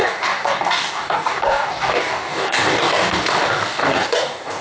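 A dog nosing and knocking a plastic cup about, with its claws and paws clicking on a wooden floor: a run of irregular clicks and knocks.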